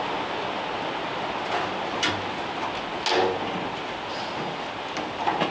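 A few sharp metallic clicks and clinks as hand tools work on an old car's gas tank and its fittings, the loudest one with a short ring about three seconds in, over a steady background hiss.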